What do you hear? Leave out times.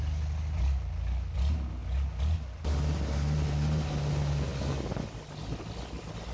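Engine of a narrow covered canal boat running under way, with water rushing along the hull.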